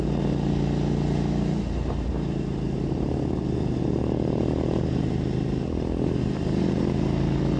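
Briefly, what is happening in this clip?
Motorcycle engine running at road speed, its pitch climbing and falling with throttle and gear changes.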